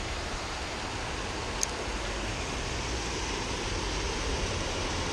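Steady rush of a fast-flowing, rain-swollen creek, with a low rumble of wind on the microphone. A single faint click about one and a half seconds in.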